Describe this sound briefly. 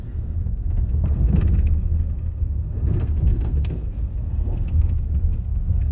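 4WD vehicle driving over a wet, rough dirt track: a heavy low rumble of engine and road noise, with frequent knocks and rattles from the bumps.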